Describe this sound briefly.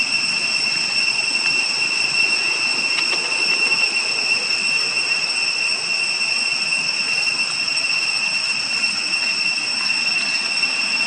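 Steady high-pitched insect drone over a hiss, unchanging throughout.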